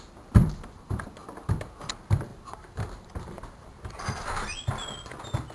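Footsteps: a person walking, heavy low thuds at about two steps a second.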